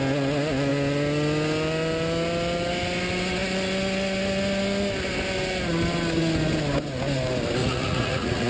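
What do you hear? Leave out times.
Racing kart engine running under race load, heard onboard.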